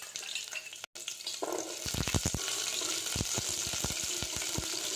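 Small onions (shallots) sizzling in hot groundnut oil with popped mustard seeds, with scattered sharp clicks. The sizzle breaks off for a moment about a second in, then comes back louder.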